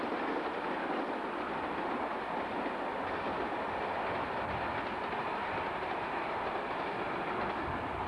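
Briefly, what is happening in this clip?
Freight train of boxcars rolling past: a steady, unbroken noise of wheels running on the rails.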